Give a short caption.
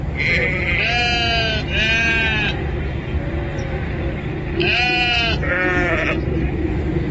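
A flock of sheep bleating.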